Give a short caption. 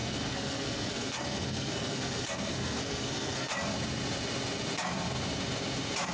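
Sledgehammer blows on steel oilfield pipe fittings, knocking a hammer union loose.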